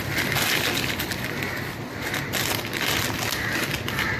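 A thin plastic bag of dried agar-agar (China grass) strands crinkling and rustling as a hand squeezes and turns it, an irregular run of small crackles.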